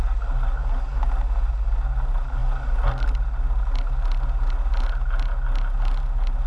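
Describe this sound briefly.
Sportfishing boat's engines running steadily under way, a constant low rumble with water rushing in the wake. A few short sharp knocks or wind gusts cut across it.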